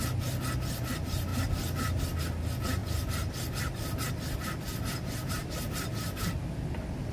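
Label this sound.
hand saw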